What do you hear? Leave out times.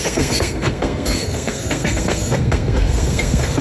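A Class 43 High Speed Train on the move, heard from an open window of one of its coaches: a steady rumble of wheels on rail with frequent irregular clicks over the track.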